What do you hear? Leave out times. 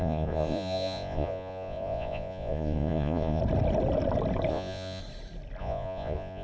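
Scuba diver breathing through a regulator, heard underwater.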